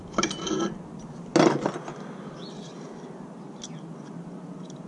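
Pliers and small metal hard-drive parts being handled: a short scrape about half a second in, a sharp metallic click a little after one and a half seconds, then quiet handling with a faint tick later.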